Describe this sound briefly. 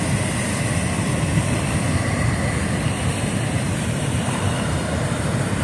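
Steady rush of fast-flowing river water, with a low rumble underneath.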